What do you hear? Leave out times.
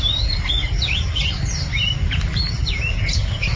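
Oriental magpie-robin singing.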